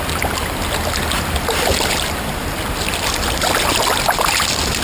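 Hooked chub splashing and thrashing at the water's surface as it is brought in and scooped into a landing net. The splashes are scattered at first, then come thicker and sharper in the second half.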